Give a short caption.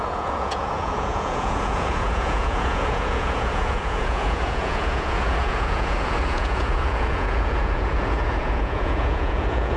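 Boeing 737-700's CFM56-7B turbofan engines at takeoff power.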